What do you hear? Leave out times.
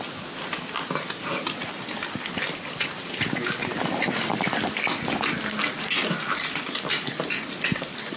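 Kittens chewing raw meat from steel bowls: faint, quick, wet clicks and smacks of biting and chewing, kept up throughout.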